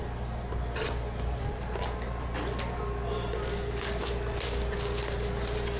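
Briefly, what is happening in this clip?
Small clicks and rustles of a cardboard blaster box and foil card packs being handled and opened.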